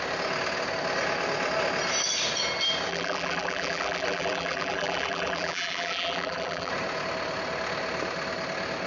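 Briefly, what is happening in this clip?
Lorry's diesel engine running steadily with a high whine, driving a lorry-mounted hydraulic loader crane as it lifts a truck cab. A few sharp knocks cut in.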